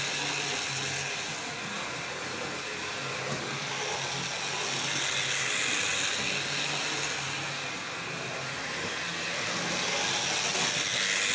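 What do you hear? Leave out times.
Hornby model locomotive of 46201 Princess Elizabeth running round a circuit of model railway track, its freshly cleaned wheels on the rails.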